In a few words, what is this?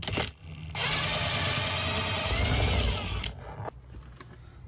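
power drill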